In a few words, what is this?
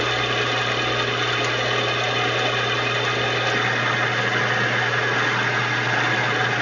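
milling machine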